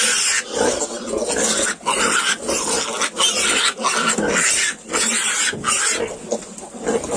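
Yorkshire piglets squealing and grunting while they suckle at the sow, in a loud, unbroken run of short, harsh calls.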